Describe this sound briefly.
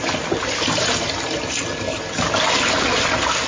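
Kitchen tap running into a sink while lettuce leaves are rinsed by hand under the stream, with splashing.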